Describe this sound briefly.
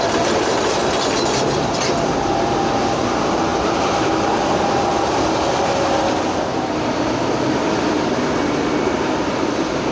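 Excavator's diesel engine and hydraulics running steadily, with a whine that drifts up and down in pitch.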